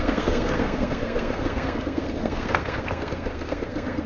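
KTM EXC 250 TPI's single-cylinder, fuel-injected two-stroke engine running steadily under throttle as the dirt bike rides up a muddy trail, with a few sharp clicks over the engine.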